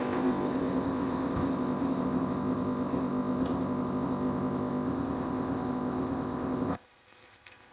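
Steady electrical mains hum with a buzzing edge. It cuts off abruptly about seven seconds in, leaving faint room tone.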